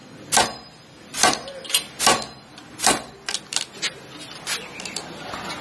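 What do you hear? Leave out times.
Nylon tactical belt clip for a knife sheath snapped shut again and again by hand.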